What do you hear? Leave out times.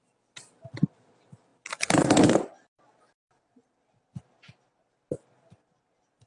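Handling noise from a smartphone held close to its microphone.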